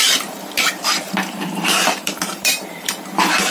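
Perforated metal spoon stirring a watery tomato mixture in a pressure cooker pot, scraping and knocking against the pot in irregular strokes.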